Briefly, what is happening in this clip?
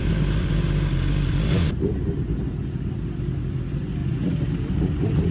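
Sport motorcycle engine running under way, heard from the rider's seat, its revs rising and falling several times as it accelerates and eases off in traffic.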